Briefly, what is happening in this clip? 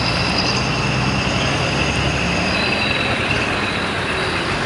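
Heavy trucks' diesel engines running as they drive out, a steady, loud mix of engine and exhaust noise.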